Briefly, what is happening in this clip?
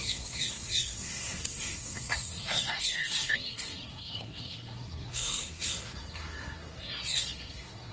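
Parrots in a tree calling: many short squawks and chirps overlapping throughout.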